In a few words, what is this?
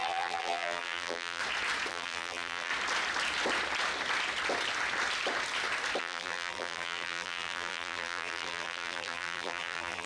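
applause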